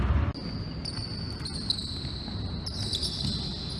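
A basketball bouncing twice on a hardwood gym floor at the start. Then a long, high-pitched squeal of sneakers on the court that wavers about two and a half seconds in, as a player pushes against someone.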